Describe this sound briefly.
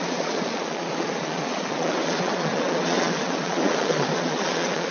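Shallow creek water rushing steadily over a gravel riffle, with occasional splashes from boots wading through it.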